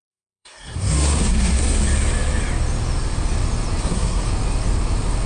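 A loud, steady motor-vehicle rumble that starts abruptly about half a second in, after a brief silence.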